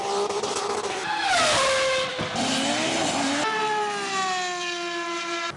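Racing car engines at high revs in several short clips cut together, each one stopping abruptly; the pitch glides up and down, with a long, slowly falling note in the last two seconds.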